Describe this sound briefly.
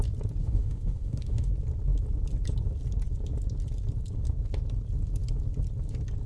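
Fire burning: a steady low rumble with irregular sharp crackles and pops throughout.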